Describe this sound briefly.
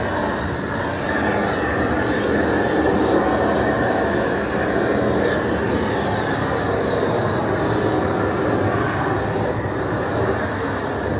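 Gas-fed flame torch burning steadily, a continuous rushing noise with no breaks.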